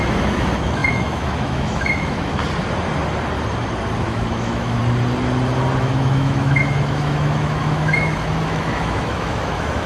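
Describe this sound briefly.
Greater racket-tailed drongo giving short, clear whistled notes, a few scattered through, over steady traffic noise.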